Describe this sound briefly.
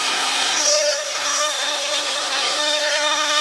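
Three-spindle panel furniture CNC router cutting a board: a loud, steady rushing noise of the spindles and cutters working the board.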